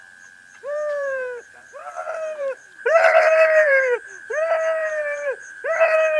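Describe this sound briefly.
A man's voice giving a string of howl-like wails, about six long calls each sliding down in pitch.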